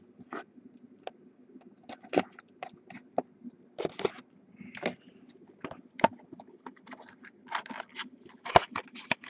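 Hands opening a sealed trading-card box and handling its foil packs: irregular crinkling, scraping and clicking of cardboard and foil, busier near the end.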